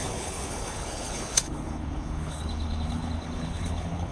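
Steady outdoor background noise, a sharp click about one and a half seconds in, then the low, steady hum of a road vehicle's engine for a couple of seconds.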